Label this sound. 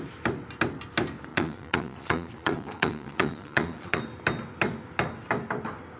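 steel pipe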